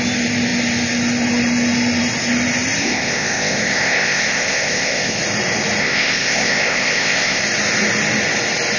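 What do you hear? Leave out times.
UH-60 Black Hawk helicopter's turboshaft engines and rotor running steadily on the ground, a loud, even rush of turbine and blade noise.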